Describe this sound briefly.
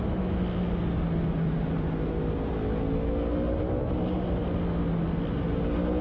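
Yamaha R1M's crossplane inline-four running through a decatted Black Widow aftermarket exhaust, its pitch climbing under throttle and falling back several times.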